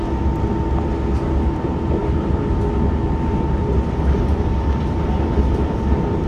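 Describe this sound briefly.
Interior of an SMRT C151 metro train running along the line: a steady low rumble of the wheels on the rails with two steady hums from the running gear held above it.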